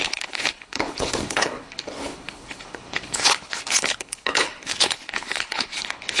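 Plastic Mega Bloks blind bag being torn open and crinkled in the fingers: an irregular run of crackles and rustles.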